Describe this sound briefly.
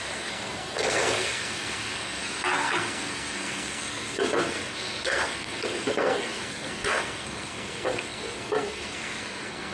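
Spiced oil sizzling in a metal kadhai while a steel spatula stirs and scrapes the pan, giving irregular scrapes and clinks over a steady frying hiss.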